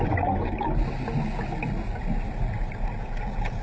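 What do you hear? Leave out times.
Underwater scuba breathing.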